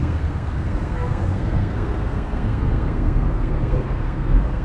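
City street ambience: a steady low rumble of road traffic, with faint voices of passers-by.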